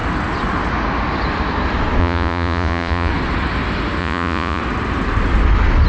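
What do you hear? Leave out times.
Four-engine Airbus A340-300 jet engines running at taxi power.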